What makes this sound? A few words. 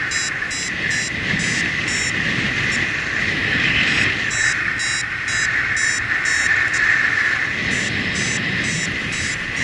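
wind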